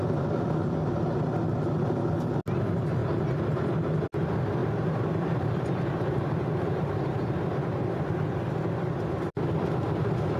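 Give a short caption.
Jet airliner cabin noise in cruise: the steady drone of the engines and the airflow past the fuselage, cut by several brief gaps in the sound.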